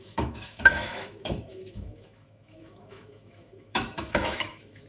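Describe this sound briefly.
Metal fork and spoon scraping and clinking against a stainless steel pot while cooked noodles are tossed with cheese.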